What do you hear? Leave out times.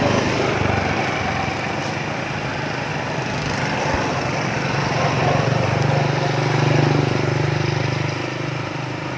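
An engine running with a steady low hum.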